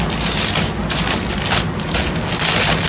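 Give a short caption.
Hands handling children's frocks and their crumpled packing material: irregular rustling and crinkling with short crackles and scrapes.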